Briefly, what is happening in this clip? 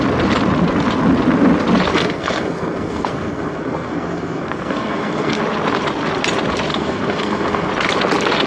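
An e-bike rolling over a rough trail: a steady rush of tyre noise with frequent clicks and knocks as it jolts over bumps.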